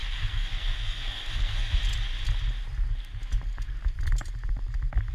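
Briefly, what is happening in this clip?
Wind buffeting the microphone of a helmet-mounted camera on a downhill mountain bike descending a dirt trail.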